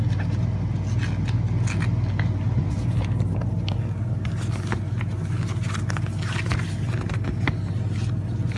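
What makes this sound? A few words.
packaging handling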